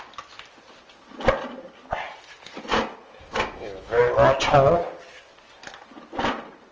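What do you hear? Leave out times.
Irregular knocking and scraping of a chimney inspection camera head rubbing against the flue tile liner as it is lowered down a heating flue.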